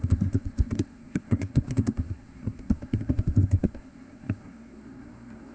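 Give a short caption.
Typing on a computer keyboard in quick bursts of key clicks, with short pauses between words.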